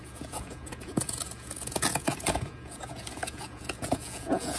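A small cardboard box being opened by hand: fingernails scratching and tapping at the card, and the flaps rustling as the lid is folded open, with one sharp snap a little over two seconds in.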